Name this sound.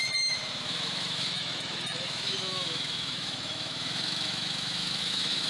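motorcycle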